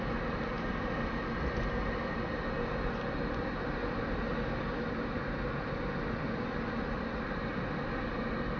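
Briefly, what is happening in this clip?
Steady engine, tyre and wind noise from a vehicle riding along in traffic.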